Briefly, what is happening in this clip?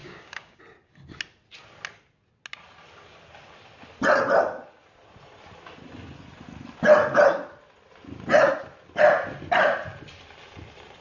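A bulldog barking.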